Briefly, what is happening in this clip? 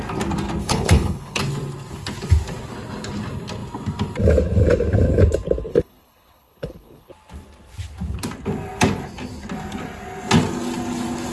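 Clicks, knocks and rubbing of a Grundig GVP 500 VHS video recorder's casing being handled and set down on a desk, and of a VHS cassette being pushed into its front slot.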